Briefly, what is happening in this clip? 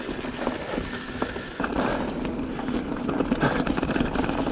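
Full-suspension mountain bike (a 2017 Giant Trance 2) being ridden over a rocky trail: tyres rolling and the bike rattling, with frequent knocks and clicks, heard from a chest-mounted camera.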